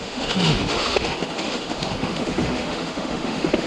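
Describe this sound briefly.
Mountain bike riding over a loose, rocky slate track: tyres crunching over stones and the bike rattling, with many small clicks.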